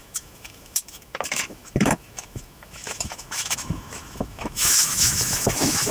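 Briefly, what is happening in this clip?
Hand-handling noises from felt-hat blocking: scattered knocks, taps and rustles as a felt hat body and wooden hat block are worked by hand.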